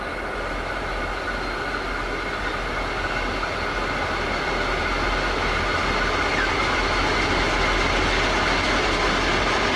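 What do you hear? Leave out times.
Diesel-hauled freight train, with locomotives G531, 8055 and 9045 and a rake of hopper wagons, approaching and passing.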